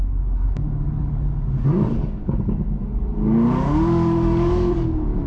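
Supercharged V8 of a heavily modified, roughly 1,000 hp Camaro ZL1, heard from inside the cabin. It runs with a steady low drone, revs up briefly about two seconds in, then rises in pitch again from about three and a half seconds, holds, and eases off near the end.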